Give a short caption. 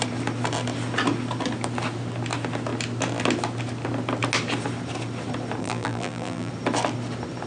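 Hands handling a motorcycle helmet's padded neck roll and lining as it is fitted back in: scattered light clicks, scratches and fabric rustling, with a few sharper clicks, over a steady low hum.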